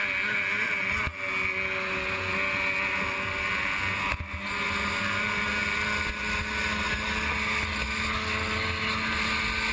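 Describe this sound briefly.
A stock outboard hydroplane's outboard racing engine running hard at speed, heard from on board over the hiss of wind and water. Its pitch holds steady.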